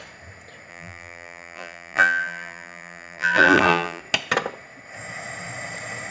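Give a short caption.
A spatula taps against a metal wok.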